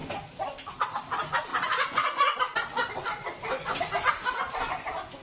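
Light Columbian Brahma chickens squawking and clucking in agitation as one is grabbed by hand and pulled from a wire cage, with a flurry of rapid wing flapping from about half a second in.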